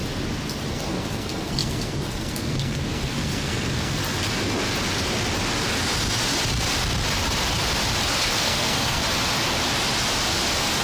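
Heavy rain pouring steadily during a thunderstorm, with a low rumble underneath; the hiss of the rain grows stronger about four seconds in.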